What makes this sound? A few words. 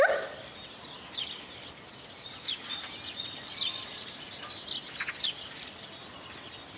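birds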